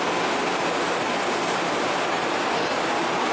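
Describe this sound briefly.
Diesel locomotive idling close by: a steady, loud rushing hiss with little deep rumble.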